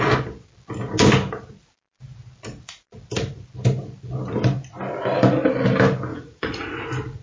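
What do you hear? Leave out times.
A K'nex plastic model clicking and rattling as hands handle it.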